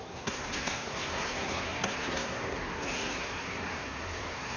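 A person moving quickly on foot, with clothing and gear rustling and a few sharp knocks, the loudest about half a second and two seconds in.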